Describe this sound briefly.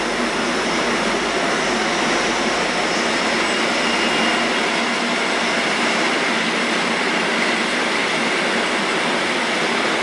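Freight train headed by a class 231 diesel locomotive passing close by.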